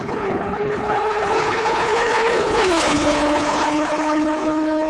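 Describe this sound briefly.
Ferrari supercar accelerating hard through the gears as it approaches, its engine pitch climbing and dropping back with each upshift.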